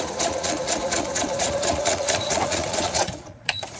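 Electric sewing machine stitching through a paper page: the motor runs steadily with a rapid, even patter of needle strokes, then stops a little after three seconds in.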